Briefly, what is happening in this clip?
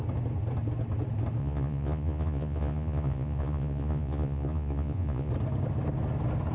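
Sprint car's V8 engine idling with a loud, steady, low rumble.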